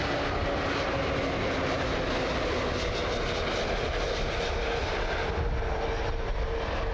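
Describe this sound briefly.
Narrow-body jet airliner's engines running loud and steady, with a few faint whining tones that slowly fall in pitch.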